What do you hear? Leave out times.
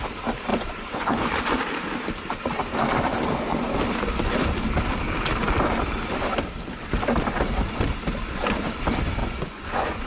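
Mountain bike riding fast down a dirt trail: tyres rolling over dirt, with constant rattles and knocks from the bike over bumps, and wind rumbling on the microphone.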